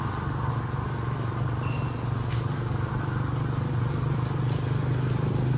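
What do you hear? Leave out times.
Insects droning outdoors: a steady high thin whine with evenly repeated short chirps.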